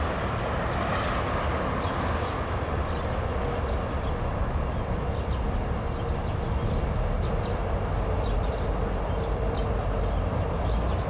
Zhuanyao Rd., Changhua City 磚磘里 - Traffic sound
next to the high-speed road, Traffic sound, The sound of birds
Zoom H2n MS+XY